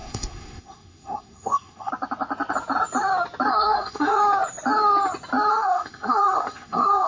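White-breasted waterhen calling: a quick run of short notes about two seconds in builds into loud repeated croaking notes, about two a second. Two sharp clicks come at the very start.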